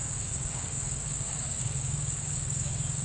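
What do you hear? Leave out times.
Steady high-pitched insect chorus.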